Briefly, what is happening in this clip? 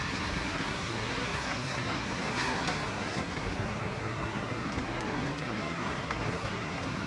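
Ocean surf breaking and washing steadily across shallow water over a rocky reef.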